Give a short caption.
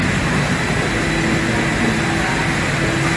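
Steady ambient noise inside an enclosed elevated pedestrian walkway: an even low rumble and hiss with a faint steady hum, no single event standing out.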